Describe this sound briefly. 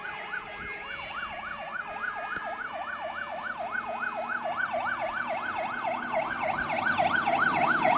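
Fire engines on an emergency run with sirens sounding as they pass: first a stepped two-tone siren.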